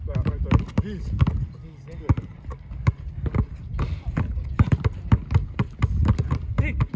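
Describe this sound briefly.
Two basketballs dribbled low and fast at the same time on brick pavers.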